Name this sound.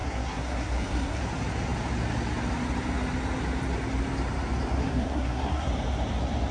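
semi truck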